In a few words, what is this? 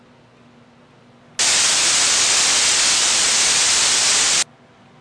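static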